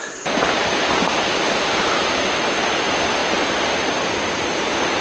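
Steady, even rush of a river waterfall, starting abruptly about half a second in.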